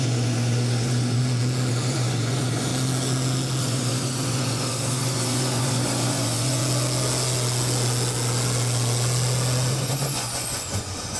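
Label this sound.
tractor engine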